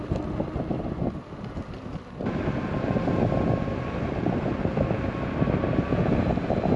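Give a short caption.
Wind noise buffeting a helmet-mounted camera microphone while riding an electric unicycle.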